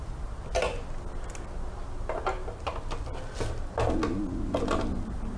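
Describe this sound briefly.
Hand screwdriver driving small screws into a plastic glove box insert until they seat, with scattered light clicks and taps of the tool and the plastic parts.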